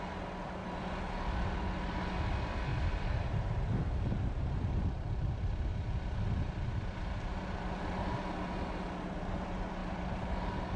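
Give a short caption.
A vehicle engine running at a steady, even pitch while driving slowly along a dirt track.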